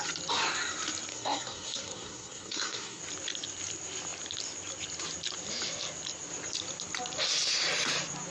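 Fingers mixing and scooping rice and potato curry on a steel plate: soft squishing with small clicks of fingertips on the metal, and a louder burst of chewing near the end.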